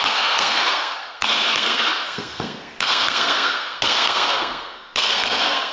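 Hammer striking a tapping block against the edge of a laminate floor plank, knocking the click joint down flush. The taps come mostly in pairs, about one pair a second, each ringing on briefly after it.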